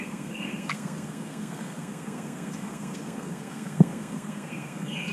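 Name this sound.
bird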